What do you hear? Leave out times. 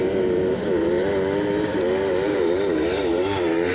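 Kart cross buggies' 500 cc motorcycle engines revving up and down as they race round a dirt track, several engines overlapping, their pitch rising and falling with each throttle change.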